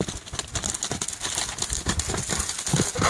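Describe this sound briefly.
Hoofbeats of a Tennessee Walking Horse gelding moving quickly under a rider over a dry dirt arena, a rapid, uneven run of thuds and clicks.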